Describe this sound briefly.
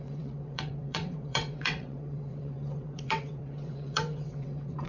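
Metal spoon and knife clinking and scraping against an enameled cast-iron Dutch oven and a ceramic mixing bowl as chopped ham is scraped in and stirred through thick bean soup. The clinks come irregularly.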